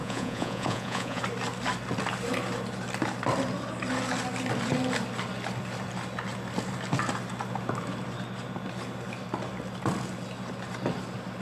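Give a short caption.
Wooden spoon stirring a mixture of powdered soap, baking soda and warm water in a plastic tub to dissolve it, with faint, irregular taps and scrapes of the spoon against the plastic.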